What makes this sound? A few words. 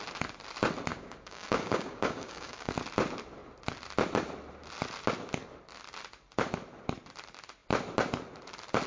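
fireworks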